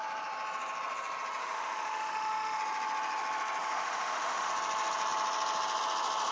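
Model Irish 141 class diesel locomotive's DCC sound decoder playing an EMD 567 diesel engine sound through a bass-enhanced onboard speaker, running steadily and growing louder as the model approaches and passes close by.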